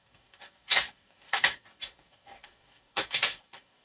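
Several short clicks and rattles of a 3D-printed plastic blade cover and its screws being handled, separate knocks with quiet between.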